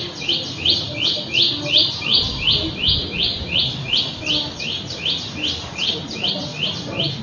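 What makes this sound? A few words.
bird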